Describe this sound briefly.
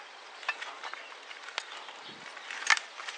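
Scattered small metal clicks and taps as the pedal and frame of a car foot pump are handled and fitted together.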